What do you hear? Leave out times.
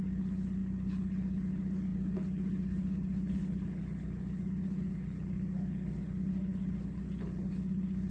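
A steady mechanical hum at one constant pitch over a low rumble.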